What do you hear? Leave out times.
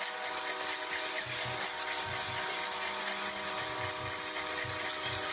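Stadium crowd cheering.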